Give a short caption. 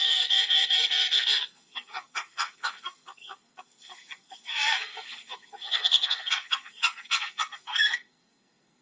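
Penguin braying call: a long honking note.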